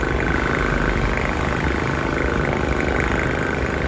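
Cat purring steadily, held close to the phone's microphone.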